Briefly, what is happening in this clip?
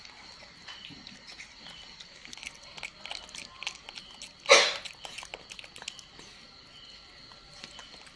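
Baby monkey chewing soft fruit, with faint wet smacking and small mouth clicks, over a faint steady high tone.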